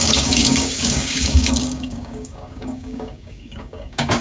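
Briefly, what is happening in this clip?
Kitchen tap running into a stainless steel sink as cucumbers are rinsed by hand under the stream.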